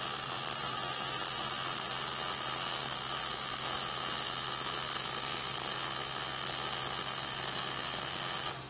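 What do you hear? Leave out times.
MIG welding arc from a Miller CP-300 constant-voltage DC welder, joining a steel rod eye back onto a hydraulic cylinder rod.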